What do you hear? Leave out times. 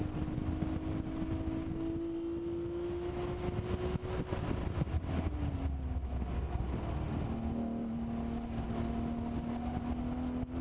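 A Porsche 911 GT3's naturally aspirated flat-six engine, heard from inside the cabin, running hard in fourth gear on track. Its note climbs under acceleration and falls away several times as the car slows for corners.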